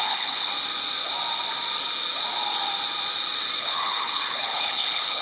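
Steady chorus of forest insects: a continuous high buzz layered in several even bands, fading in at the start and holding level throughout.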